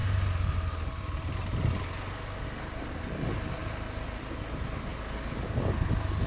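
Adventure motorcycle engine running at low trail speed, a steady low hum. It eases off for a few seconds in the middle and picks up again near the end.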